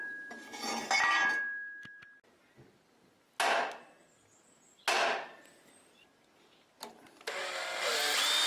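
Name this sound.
drill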